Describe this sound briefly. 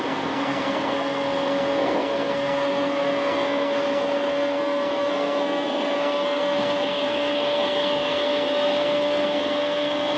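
Electric train running at steady speed, heard from inside the carriage: continuous running noise with a steady whine held at one pitch.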